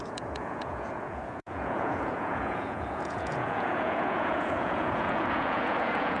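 Jet noise from a formation of Northrop F-5E Tiger II jets, each with two J85 turbojets, flying past: a steady rushing roar that swells louder about three and a half seconds in. The sound breaks off for an instant about one and a half seconds in.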